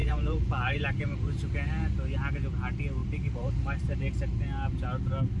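Steady low rumble of a car's road and engine noise heard from inside the cabin while driving, with people talking over it.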